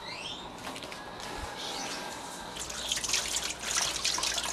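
Kitchen tap running into a stainless-steel sink as fresh bay leaves are rinsed under it, the water splashing and dripping. The running water grows louder about three seconds in.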